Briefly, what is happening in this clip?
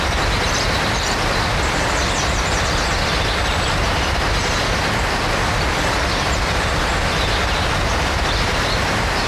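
Steady forest ambience.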